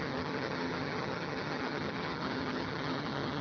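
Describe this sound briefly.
Wirtgen W 2000 road milling machine at work, its engine running steadily under load while the drum mills the asphalt and the conveyor drops the millings into a dump truck. A loud, steady machine noise with a constant low hum.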